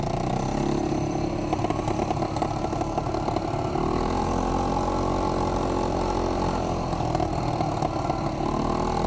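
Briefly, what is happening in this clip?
Yamaha Grizzly 125 quad bike's small single-cylinder four-stroke engine running under varying throttle, its pitch rising and falling.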